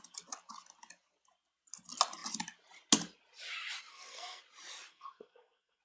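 Typing on a computer keyboard: scattered soft key clicks for about three seconds, ending in one sharper key strike, then a few soft hissing sounds.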